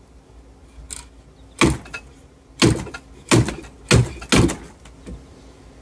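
Five sharp knocks over about three seconds, coming closer together toward the end, as a PVC pipe freshly coated with primer and cement is driven down by hand onto its fitting.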